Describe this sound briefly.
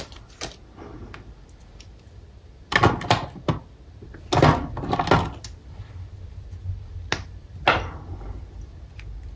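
A small plastic packaging bag being handled and opened, crinkling and rustling, with scattered sharp clicks and taps as a small plastic tool tip is taken out and handled.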